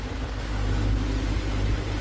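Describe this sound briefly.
Water taxi's motor running, a steady low rumble that wavers in loudness as the boat moves along the river.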